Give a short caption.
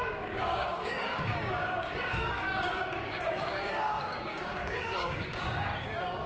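Basketball game in a gymnasium: a ball bouncing on the court amid many overlapping voices, echoing in the large hall.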